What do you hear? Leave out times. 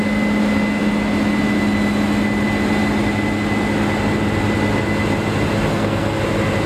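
Case IH 7120 combine with a MacDon draper header running steadily while harvesting soybeans.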